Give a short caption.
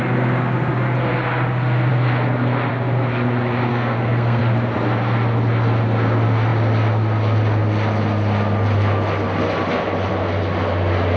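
Lockheed C-130J Super Hercules flying overhead, its four turboprops giving a steady low propeller drone over engine roar.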